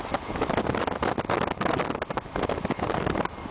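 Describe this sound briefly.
Wind buffeting a microphone in a moving car, gusting unevenly and distorting, over the steady road noise of the car driving alongside a freight train.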